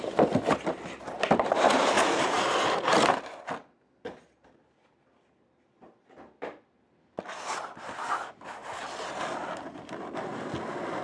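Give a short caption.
Toy airplanes and airport play-set pieces being handled, with repeated scraping, rubbing and clicking knocks.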